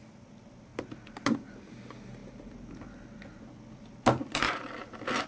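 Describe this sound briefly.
Plastic clicks and scrapes as a screwdriver prises a Nokia N73's plastic fascia away from its housing.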